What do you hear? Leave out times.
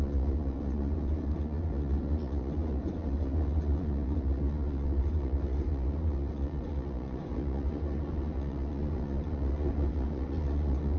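Ichibata Electric Railway 7000-series electric railcar running along the line, heard from inside the car: a steady low rumble of wheels on rail.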